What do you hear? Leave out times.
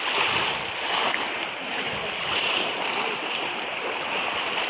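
Water splashing and sloshing as many people wade through a shallow pond and plunge bamboo polo basket traps into it, with a crowd's indistinct voices mixed in.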